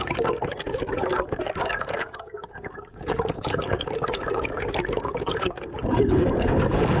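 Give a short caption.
Scuba diver breathing through a regulator underwater.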